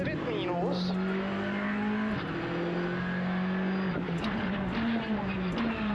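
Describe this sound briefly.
Rally car engine heard from inside the cockpit, driven hard between corners.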